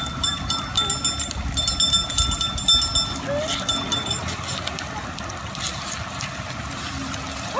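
Wood fire crackling with scattered sharp pops over a steady low rumble of the river running beside it. A thin, steady high whine comes through during the first half, and there is a brief distant animal call.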